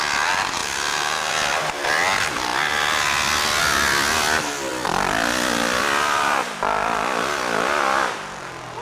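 Pro hillclimb racing motorcycles climbing under hard throttle, their engines revving high with the pitch rising and falling as the rear wheels dig and bounce. The sound cuts sharply from one bike to the next about 1.5, 4.5 and 6.5 seconds in, and is quieter near the end.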